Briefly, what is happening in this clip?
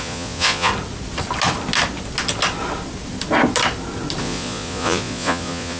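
Irregular sharp clicks of computer mouse buttons and laptop keys as a newly plugged-in gaming mouse is tried out to see if it works.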